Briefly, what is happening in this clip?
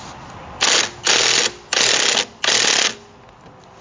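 Ratchet wrench tightening a coil-spring compressor on a strut.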